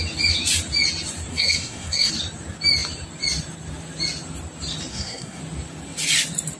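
A small bird chirping over and over, faint, with short high chirps coming about two a second. A couple of brief hissy rustles come about half a second in and again about two-thirds through.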